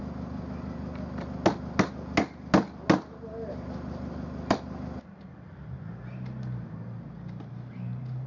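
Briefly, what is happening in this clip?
Cordless drill boring through a cloth-covered plywood shield.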